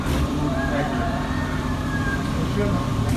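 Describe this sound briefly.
A vehicle engine idling steadily.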